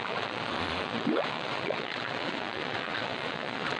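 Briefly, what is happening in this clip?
Steady rush of a shallow river flowing over rocks, heard close to the water surface, with a few small splashes.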